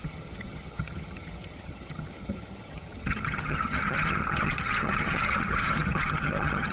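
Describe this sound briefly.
White water of a creek waterfall cascade rushing and splashing right against a camera in a waterproof housing.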